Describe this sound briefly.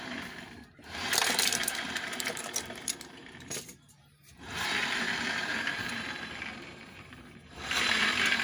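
Yamaha Mio Sporty scooter engine revved in several bursts with the rear wheel spinning free, with a metallic rattling clatter from the transmission: the sign of a broken primary gear in the final drive.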